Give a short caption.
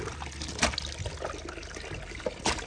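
Water running from a garden hose into a pot and being poured over diced watermelon, with hands splashing and sloshing the cubes in the water as they are washed.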